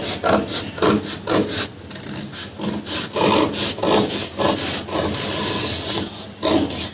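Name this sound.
scissors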